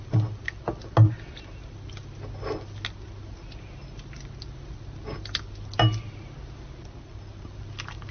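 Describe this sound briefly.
Metal ladle serving fish-cake kimchi stew from a pot into a soup bowl: scattered clinks and knocks of the ladle against the pot and bowl, with the broth dripping and splashing. A faint low hum runs underneath.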